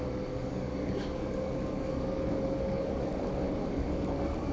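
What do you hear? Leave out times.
Electric train's traction motors whining, rising steadily in pitch as the train accelerates away from a station, over the rumble of wheels on the rails, heard from inside the car.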